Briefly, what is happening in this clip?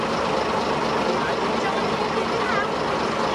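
Small diesel shunting locomotive running steadily close by, a constant engine drone.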